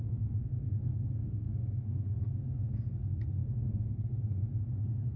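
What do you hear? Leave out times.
Steady low cabin rumble of an Airbus A350-900 climbing out after takeoff: engine and airflow noise heard inside the cabin.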